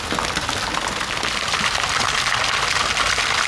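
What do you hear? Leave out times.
Garden pond fountain splashing steadily, water falling onto the pond surface in a dense crackling patter.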